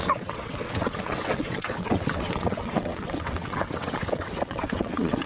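A pack of dogs eating together from a metal trough: a dense, continuous clatter of many mouths chewing and smacking at once.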